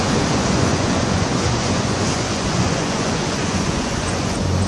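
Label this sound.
sea waves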